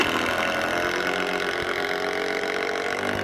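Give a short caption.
Cordless impact driver driving a long screw through the bottom plate of a wooden wall frame into the plywood floor: a few short trigger bursts.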